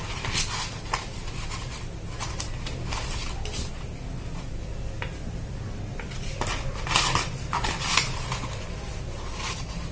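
Paper rustling and scraping as cut-out paper ears are handled and pressed onto the rim of a paper plate, in short scattered rustles with several close together about seven seconds in.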